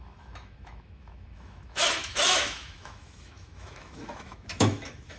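Metal-on-metal creaks and clunks from a modified engine hoist and the transfer case hanging from it as the load is swung into position: two loud grating noises about one and a half seconds in, then a sharp knock near the end.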